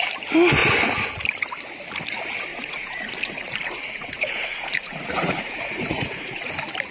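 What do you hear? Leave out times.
Shallow sea water splashing and sloshing around a person wading through it.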